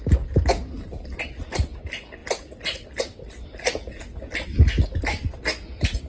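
Tiger sucking milk from a feeding bottle: wet, irregular smacking clicks about three a second, some with a deep thump as it pulls on the teat.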